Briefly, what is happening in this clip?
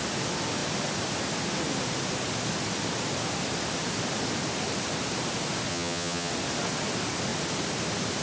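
Waterfall rushing: a steady, even noise of falling water that does not change.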